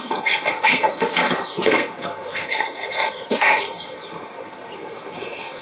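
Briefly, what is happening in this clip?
Knife cutting raw beef into chunks on a wooden cutting board.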